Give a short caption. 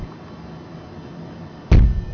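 Several loud sharp impacts in quick succession, the last with a brief hiss.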